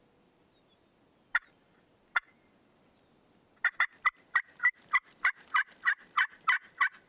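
Hen turkey call being worked to draw in a gobbler: two short, sharp clucks, then a run of about fourteen loud yelps at roughly four a second, each note breaking from a higher to a lower pitch.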